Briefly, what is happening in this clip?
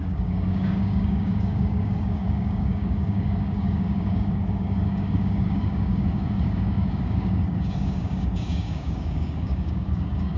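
Diesel freight train passing, led by a BNSF GE ES44DC locomotive.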